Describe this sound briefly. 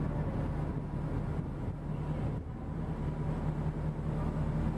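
Renfe Class 599 diesel multiple unit's engines running with a steady low drone as the train moves slowly along the platform.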